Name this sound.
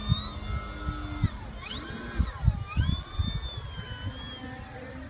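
model airplane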